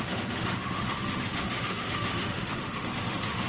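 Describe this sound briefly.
Boat engine running steadily under wind and sea noise.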